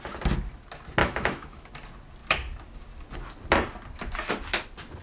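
Latch and door of a locomotive cab's toilet compartment being worked open: a series of about six sharp clicks and knocks.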